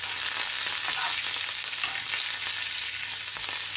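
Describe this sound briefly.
Curry leaves, mustard seeds and split black gram sizzling in hot oil, a South Indian tempering, with scattered small pops.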